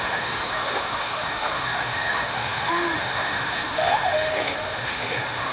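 A steady rushing noise, like blowing air, running evenly after a brief drop-out at the start.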